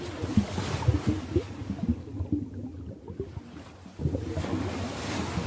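Ocean waves washing in and out, with many small splashes. The surf ebbs about two seconds in, then the next wave surges back in about four seconds in.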